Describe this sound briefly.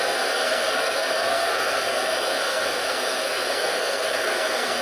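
Steady rushing noise, even and unchanging throughout.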